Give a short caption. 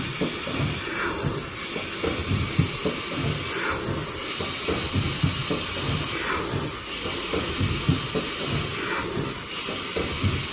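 Automatic folding-mask machine with exhalation-valve welding running: a steady mechanical clatter and hiss of compressed air.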